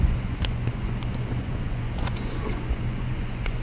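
Steady low room hum, with a few faint ticks from a stylus tapping a tablet screen during handwriting.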